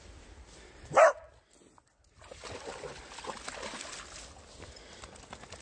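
A Brittany spaniel gives one short, sharp bark, then splashes through shallow river water for a couple of seconds.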